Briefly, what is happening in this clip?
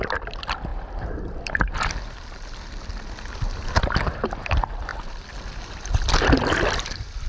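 Seawater sloshing and splashing around a camera held at the surface by a swimming diver, with several irregular louder splashes.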